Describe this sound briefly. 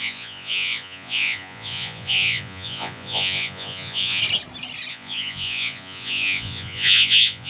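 Budgerigars in the nest calling as the adults feed the chicks.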